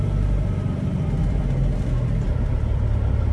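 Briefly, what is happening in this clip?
Caterpillar 6NZ (3406E) inline-six diesel of a Peterbilt 379 running under way, heard from inside the cab with a deep steady engine note.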